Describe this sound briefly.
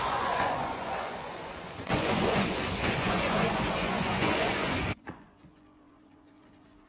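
Car detailing workshop sounds.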